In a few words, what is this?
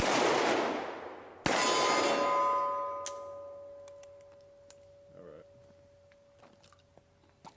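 revolver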